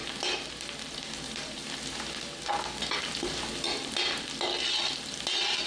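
Sliced onions and shallots sizzling as they fry in a large metal kadai, stirred with a metal slotted spoon that scrapes and clinks against the pan in irregular strokes.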